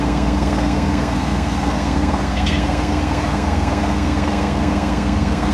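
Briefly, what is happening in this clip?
Guernet Tyrebox truck tyre changer running with a steady mechanical hum while it works a truck tyre onto its rim.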